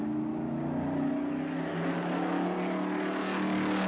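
Ralt RT3 Formula 3 car's four-cylinder engine running loudly, its note holding fairly steady and swelling slightly toward the end.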